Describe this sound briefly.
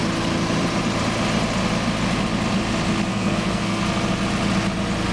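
Tractor-towed road vacuum sweeper at work: a steady diesel-type engine running under the continuous rush of the machine and its spinning side brush scrubbing grit along the curb.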